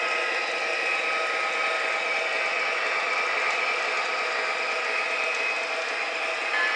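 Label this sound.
model train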